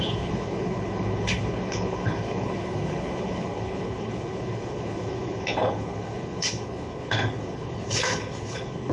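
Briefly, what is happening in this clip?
Rolling out roti dough on a granite countertop.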